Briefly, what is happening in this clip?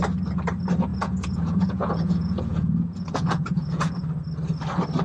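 Scattered clicks, knocks and rustles of gear being handled in a light aircraft's cabin, over a steady low hum.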